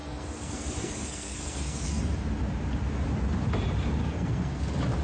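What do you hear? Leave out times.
Log flume ride: water rushing down the drop chute.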